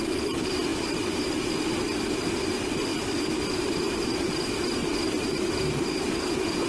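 Night insects, crickets, trilling steadily at two high pitches, over a constant lower drone.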